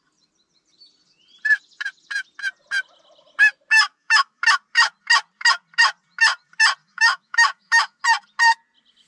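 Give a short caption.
Turkey call worked by the hunter.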